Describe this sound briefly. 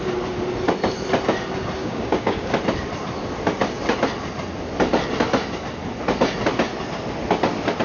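E231/E233-series electric train pulling away and passing close by.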